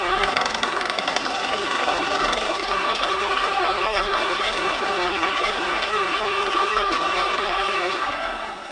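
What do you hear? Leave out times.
Milling machine spindle running with a steady whine as a small end mill works a pin held in a collet block.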